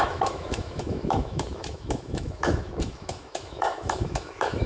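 Wooden pestle pounding in a deep wooden mortar: a steady run of wood-on-wood knocks, about four a second with a few louder strokes, stopping shortly before the end. Ingredients for papaya salad are being pounded.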